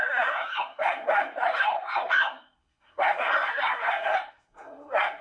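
Miniature schnauzers alarm-barking at dogs passing outside: rapid, high-pitched barking in three bouts, with brief breaks about three seconds in and near the end.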